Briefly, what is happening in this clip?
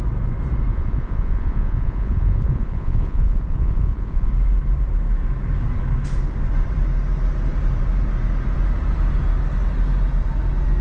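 Steady low road and engine rumble of a car driving through city traffic, heard from inside the car.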